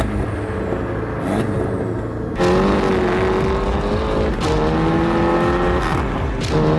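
VW Scirocco with an aftermarket Fi Exhaust system accelerating hard. The engine note climbs steadily in pitch through repeated pulls, dropping back and restarting with each gear change: a quieter pull early on, then three loud pulls in the second half.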